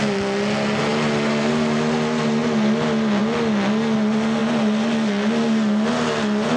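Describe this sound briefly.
A Dodge Ram pickup's Cummins turbo-diesel inline-six runs at full throttle under heavy load, dragging a weight-transfer pulling sled.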